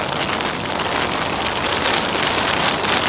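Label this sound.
wind noise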